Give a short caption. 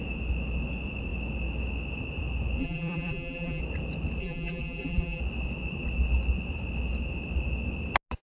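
Crickets trilling steadily in one unbroken high note, over a low rumble.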